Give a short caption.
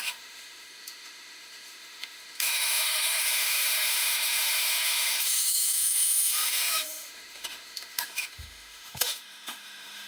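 Bandsaw cutting a wooden board.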